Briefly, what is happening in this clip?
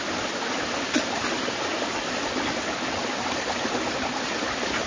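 Mountain stream running over rocks, a steady rushing and trickling.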